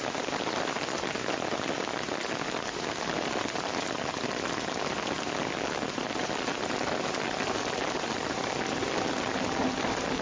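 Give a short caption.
Torrential rain pouring down on the tracks and ballast, a steady, dense hiss.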